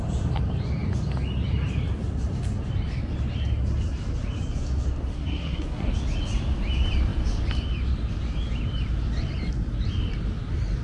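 Small birds chirping in many short, repeated calls over a steady low background rumble.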